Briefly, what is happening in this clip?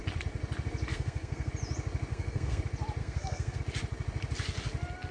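Motor scooter engine idling with a steady, fast low pulse, with a few light clicks and knocks as a passenger climbs onto the back.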